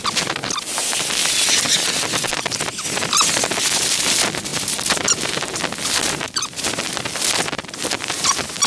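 Irregular clicks and crunches of footsteps on loose, broken stone, mixed with the crinkle and rustle of a black plastic trash bag and plastic litter being handled.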